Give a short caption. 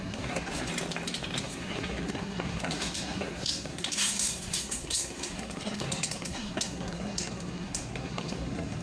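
Silicone spatula stirring thick, syrupy apple pie filling in a pan.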